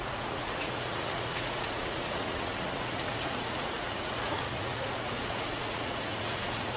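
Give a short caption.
Steady rain falling, an even hiss, with a low steady hum underneath.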